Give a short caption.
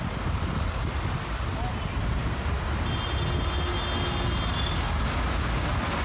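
Busy city street traffic: car and truck engines and tyres passing.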